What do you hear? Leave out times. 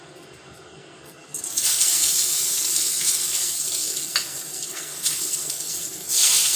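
Whole spices hitting hot mustard oil in a kadai: a steady low hum.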